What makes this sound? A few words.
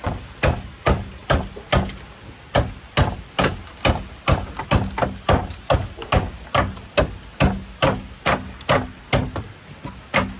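chopping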